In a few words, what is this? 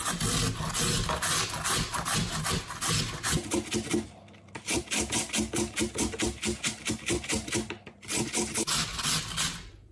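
grater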